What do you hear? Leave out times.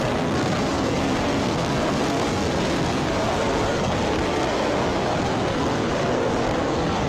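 Off-road motorcycle engine running under throttle, very loud and distorted, mixed with wind rushing over the microphone.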